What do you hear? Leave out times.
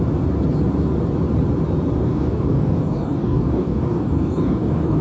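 Steady cabin noise of an Airbus A319 airliner in flight: an even, low rumble of engines and rushing air, heard from inside the cabin.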